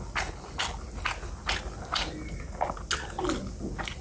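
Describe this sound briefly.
Close-miked wet chewing and lip-smacking from eating rice and fish by hand.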